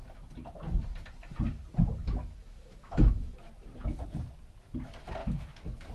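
Irregular low thumps and knocks, about half a dozen, with light rustling as hands work a cable into a cramped floor compartment. The heaviest knock comes about three seconds in.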